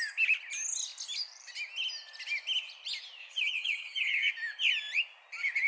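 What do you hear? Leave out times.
Songbirds singing: a dense, unbroken run of varied chirps, whistles and chattering notes.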